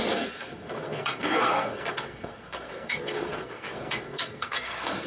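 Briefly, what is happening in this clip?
Metal gym equipment clinking and clanking in use, with scattered sharp metallic clicks and a few louder clanks.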